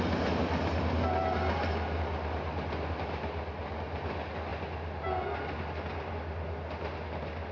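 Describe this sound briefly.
Class 65 diesel-electric locomotive 65-1300-6 sounding its air horn.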